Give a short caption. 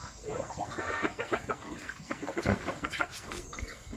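Pigs, a sow and her weaned-age piglets, grunting and snuffling in short irregular bursts, with a few short high bird calls among them.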